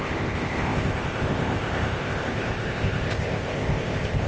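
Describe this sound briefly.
Steady road and tyre noise heard inside a moving car's cabin as it drives over snow-covered streets.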